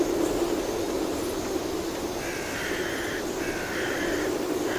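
Steady drone of a car's engine and road noise heard from inside the cabin. A few harsh rasping calls come through from outside, about halfway through and again near the end.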